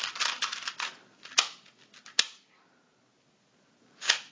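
A 2x2 puzzle cube being turned by hand, its plastic layers clacking: a quick run of turns at first, then two single sharp clicks, a pause, and one more click near the end.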